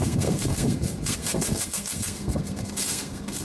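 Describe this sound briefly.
A garden rake scraping through ivy clippings and dry leaves on the ground.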